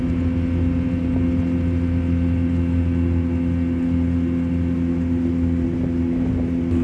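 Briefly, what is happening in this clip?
Small outboard motor running steadily at full throttle, pushing a micro boat at planing speed, its pitch jumping abruptly a few times as shots change.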